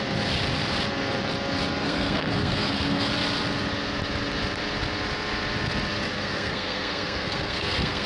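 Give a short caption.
Snowmobile engine running steadily under way.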